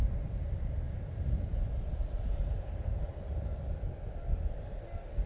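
Low, uneven rumble of airport apron noise with a faint steady hum above it.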